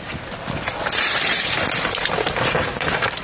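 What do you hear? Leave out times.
Irregular clicks and knocks.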